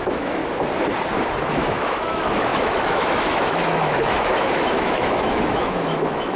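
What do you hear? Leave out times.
Choppy ocean water sloshing and splashing around a plastic sit-on-top kayak as it is paddled, with wind buffeting the microphone.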